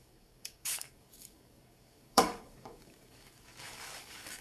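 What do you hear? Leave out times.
A few light clicks and taps of a small hand tool at a plastic watch case.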